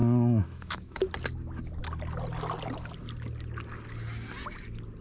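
A man's brief drawn-out vocal groan, then a few sharp clicks and knocks of fishing gear on a plastic kayak, over a faint steady hum.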